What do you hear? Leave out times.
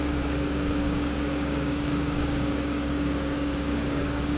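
Komatsu PC30-3 mini excavator's three-cylinder diesel engine running steadily while the boom, arm and bucket are worked, with a steady humming tone that dips slightly in pitch now and then.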